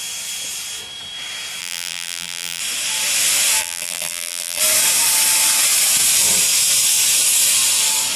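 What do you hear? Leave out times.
Steam hissing loudly and steadily from around the cylinders of a Baldwin-built AC16 steam locomotive standing with its train, breaking off sharply a few times and coming back.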